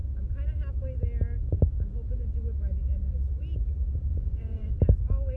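Steady low rumble of road and engine noise inside a car's cabin while it is driven, with a person's voice over it and a few sharp knocks.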